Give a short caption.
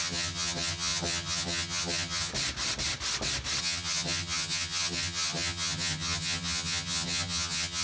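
A small wooden model part rubbed by hand back and forth on a sheet of sandpaper fixed to a board.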